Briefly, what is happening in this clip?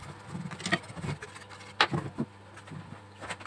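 Irregular clicks, knocks and rustles of a CRT television's main circuit board and its wires being handled and slid across a wooden workbench as the chassis is pulled out and turned over.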